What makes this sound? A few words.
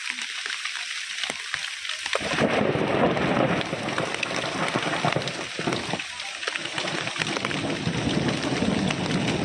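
thunder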